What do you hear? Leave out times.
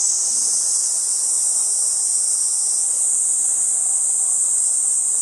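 A chorus of cicadas singing: a steady, unbroken high-pitched drone.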